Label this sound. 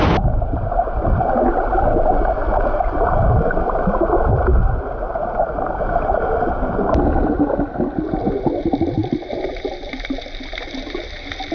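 underwater water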